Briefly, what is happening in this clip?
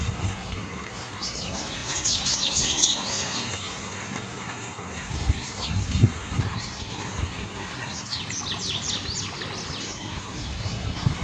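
Outdoor ambience: wind rumbling on the microphone in gusts.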